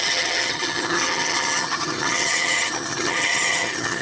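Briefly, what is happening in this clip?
Band saw running, its blade cutting around the edge of a wooden disc as the disc is turned on a circle jig's pivot.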